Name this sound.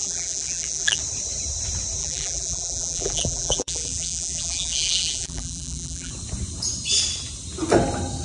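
bird chicks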